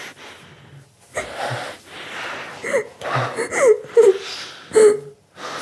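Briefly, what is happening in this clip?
A person sobbing, with gasping breaths and short broken cries that fall in pitch.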